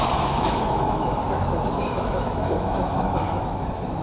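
Busy gym room noise: a steady din of distant voices and equipment, with a brief sharp clatter at the very start.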